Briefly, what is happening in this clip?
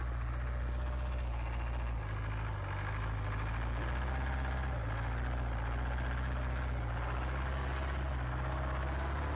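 ARO 4x4 off-roader's engine running under load in deep snow.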